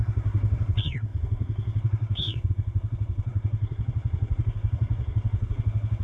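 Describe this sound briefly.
A vehicle engine running steadily at low revs, with an even, pulsing low rumble.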